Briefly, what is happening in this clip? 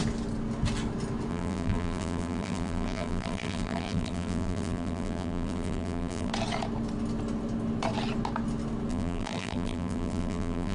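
Crepe-making utensils working at a round crepe griddle: scattered scrapes, taps and clinks of metal tools.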